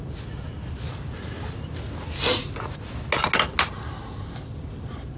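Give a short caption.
Light metallic clinks as a loosened axle nut is spun off a Land Rover Series 2A front hub by hand.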